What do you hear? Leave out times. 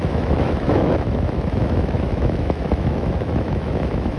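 Steady wind noise buffeting the phone's microphone, a continuous loud low rumble with no calls or other distinct sounds standing out.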